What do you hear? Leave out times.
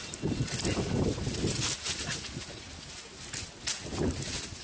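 Gusts of wind buffeting the microphone in uneven low rumbling surges, with scattered faint clicks and rustles from work at a pruned plum tree.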